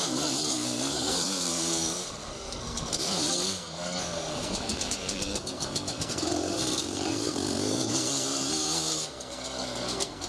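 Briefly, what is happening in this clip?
Motocross engine heard from the onboard camera at race pace, its pitch rising and falling again and again as the throttle opens and shuts through gear changes and corners, with wind rushing over the microphone.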